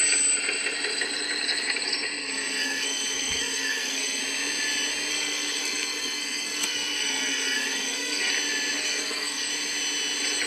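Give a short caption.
Electric drive of an RC scale model excavator whining steadily as it digs and swings. Several high whining tones waver slightly up and down as the motors speed up and slow.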